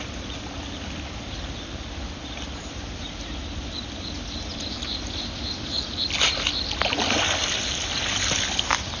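Wet cast net being hauled out of shallow muddy water: faint water sloshing and dripping, turning to louder splashing and rustling of the net in the second half.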